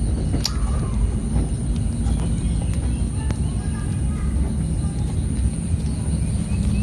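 Rural outdoor ambience: a steady high-pitched whine with faint bird chirps, broken by one sharp click about half a second in.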